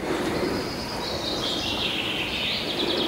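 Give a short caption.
A songbird singing faintly.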